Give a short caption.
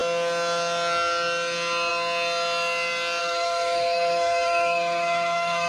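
ACA Allertor 125 rotating outdoor warning siren sounding a loud, steady tone at a constant pitch during a test. Its level swells and fades a little as the horns turn toward and away.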